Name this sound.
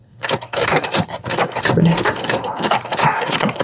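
ignition key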